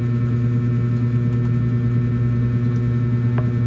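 Steady low hum with a few evenly spaced overtones, unchanging throughout, and one short faint click about three and a half seconds in.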